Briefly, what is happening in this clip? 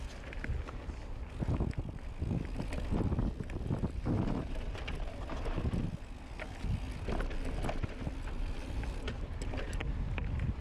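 Mountain bike riding fast down a dirt forest trail, recorded close on the bike: wind rushing over the microphone and tyre rumble on the dirt, with frequent rattles and knocks from the bike over bumps.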